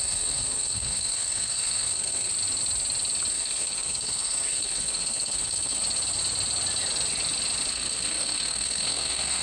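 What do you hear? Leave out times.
A steady, high-pitched chorus of cicadas.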